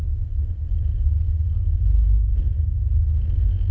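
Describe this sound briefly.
Wind buffeting a low-mounted action camera's microphone, a steady deep rumble.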